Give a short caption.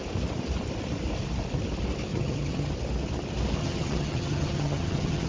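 Steady rain falling on a wet street, with traffic passing on the wet asphalt.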